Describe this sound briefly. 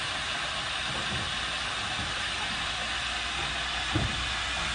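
Steady hiss of steam from a Robert Stephenson & Hawthorns 0-4-0 saddle tank steam locomotive standing in steam, its safety valves blowing off. The hiss shifts in strength a few times.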